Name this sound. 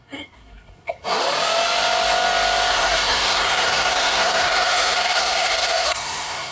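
electric drill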